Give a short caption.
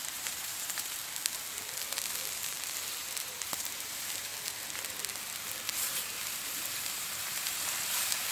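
Sausages, black pudding, haggis and lorne sausage frying in oil on a cooking stone heated over a campfire: a steady sizzling hiss with many small pops and crackles.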